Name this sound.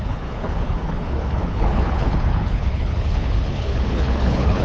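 wind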